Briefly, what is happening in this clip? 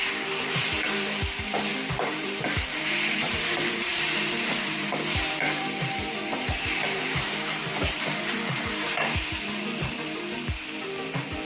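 Spice-and-onion masala sizzling as it fries in a flat pan, stirred and scraped with a metal spoon, with sharp clicks where the spoon knocks the pan. A steady low hum runs underneath.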